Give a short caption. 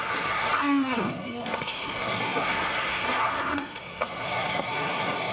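Challenge EH3A three-head paper drill running steadily with its electric motors humming. Several times the pitch swoops briefly downward as the hollow drill bits are driven through the paper stack.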